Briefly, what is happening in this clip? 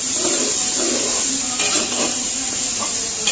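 Meat with chopped onion and garlic sizzling in oil in a metal wok while a long-handled metal ladle stirs and scrapes it, with scattered sharp clinks of the ladle against the wok.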